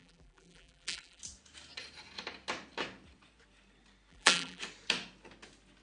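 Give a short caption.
Scattered plastic clicks and knocks as a 24-pin ATX power cable connector is forced into its motherboard socket.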